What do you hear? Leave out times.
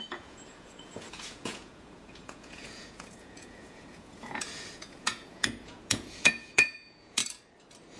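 A blacksmith's hammer strikes a punch and a block of hot 4140 tool steel on an anvil, punching and shaping a nail header.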